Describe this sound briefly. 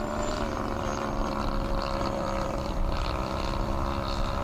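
The RC Super Decathlon's 100cc twin-cylinder gasoline engine and 28-inch propeller droning steadily as the plane flies overhead.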